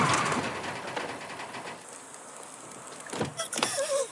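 Car tyres skidding to a halt, the screech fading away over the first two seconds. Near the end come a sharp knock and short, wavering gasps.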